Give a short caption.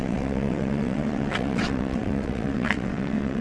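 Steady hum and rumble of an Indian Railways LHB air-conditioned express train alongside the platform, with a handful of short, sharp high clicks or squeaks scattered through it.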